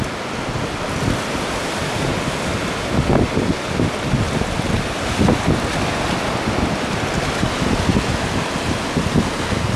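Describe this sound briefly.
Ocean surf breaking and washing in, with wind gusting on the microphone in irregular low buffets throughout.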